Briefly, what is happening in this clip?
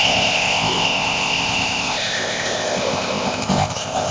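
Gasoline chainsaw running under load, its engine note rising and falling as the chain cuts through a coconut palm log.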